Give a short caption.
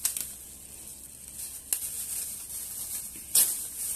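Clear plastic bag crinkling and rustling as fingers peel open its taped seal.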